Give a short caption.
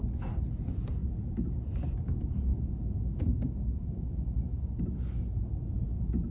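Irregular clicks of typing on a computer keyboard over a steady low hum of room noise.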